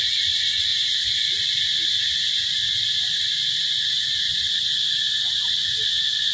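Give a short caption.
Steady chorus of insects: a continuous high-pitched drone that holds at an even level throughout.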